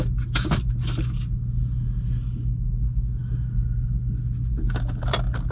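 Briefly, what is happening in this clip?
A few sharp clicks and light taps of small items being handled at a fly-tying bench, over a steady low hum.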